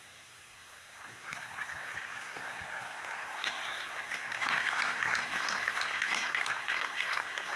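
Audience applause, starting about half a second in and building steadily louder.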